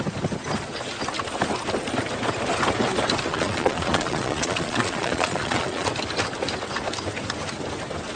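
Footsteps of a group of recruits running in army boots on dirt ground: many overlapping, uneven footfalls.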